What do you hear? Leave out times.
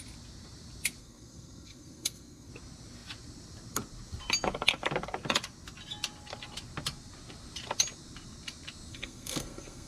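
Hand ratchet clicking in runs with pauses as a socket on an extension turns a thermostat housing bolt into the aluminum water pump.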